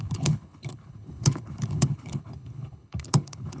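Metal ratchet-strap buckle being worked to tighten the strap, giving a series of irregular sharp clicks and clacks.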